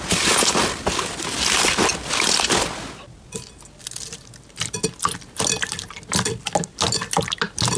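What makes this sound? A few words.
slime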